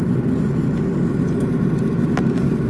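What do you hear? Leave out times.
Airbus A330 in flight heard from inside the passenger cabin.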